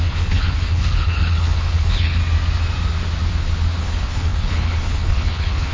stereofeldaufnahmen im september 07 mittags
project: klang raum garten/ sound in public spaces - in & outdoor nearfield recordings